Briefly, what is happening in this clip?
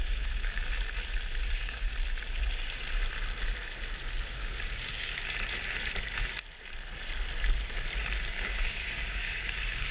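Hard PVC sleeves on a drift trike's rear wheels sliding over asphalt in a steady scraping hiss, over heavy wind rumble on the helmet microphone.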